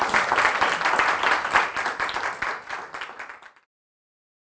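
Audience applauding after a talk, with many hands clapping at once; the applause thins out and cuts off abruptly about four seconds in.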